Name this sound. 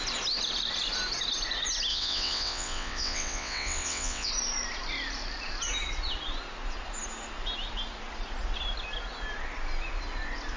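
birds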